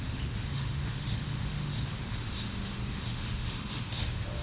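Small birds chirping in park trees: a run of short, high, downward-sliding notes about every half second, over a steady low rumble. Near the end a few lower, short arched calls join in.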